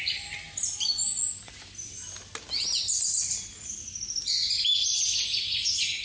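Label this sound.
bird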